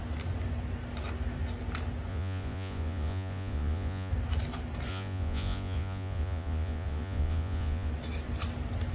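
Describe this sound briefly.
Sheets of colored origami paper crinkling and rustling in the hands as they are creased and folded, in scattered soft crackles and clicks over a faint steady background hum.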